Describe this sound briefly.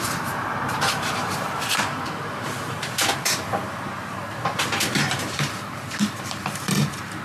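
Hard plastic clicks and knocks of a Bosch battery charger being handled, fitted with adhesive hook-and-loop strips and set down on an MDF base. About a dozen sharp taps come at uneven intervals.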